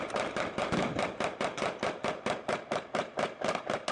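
Machine gun firing blanks in one long continuous burst, about seven shots a second.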